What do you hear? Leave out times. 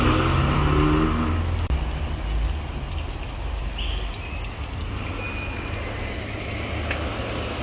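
Ferrari Portofino's twin-turbo V8 driving past.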